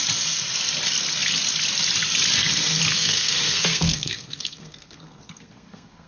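Kitchen faucet running into a stainless steel sink while a piece of geoduck liver is rinsed under the stream. The water stops about three and a half seconds in, with a knock.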